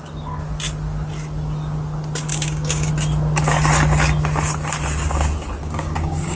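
Plastic bag crinkling and small stones clicking and trickling as they are tipped out of it onto a potted plant, busiest around the middle. A steady low hum runs underneath.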